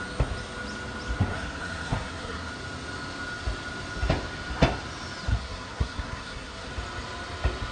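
Hakone Tozan Railway Moha 1 electric railcar pulling slowly away over the points, its wheels giving irregular sharp clacks over the rail joints and switch above a low running rumble. The loudest clack comes about four and a half seconds in.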